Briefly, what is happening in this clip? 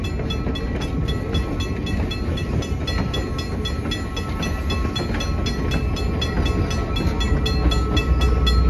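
Passenger railcars rolling slowly past close by: wheels clicking over rail joints with thin, steady squeals from the wheels on the rails.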